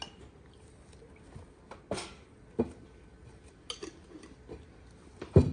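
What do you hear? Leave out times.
Cutlery and plates clinking and knocking at irregular intervals, as at a meal.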